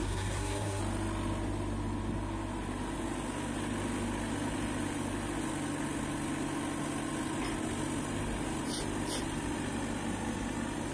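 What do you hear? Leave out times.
JCB 8026 CTS mini excavator's diesel engine running steadily while the machine works its hydraulics and slews.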